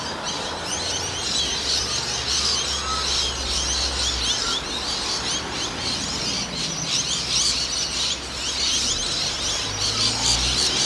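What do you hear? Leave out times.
A flock of lorikeets clamouring: many shrill, overlapping screeches and chatters, unbroken throughout.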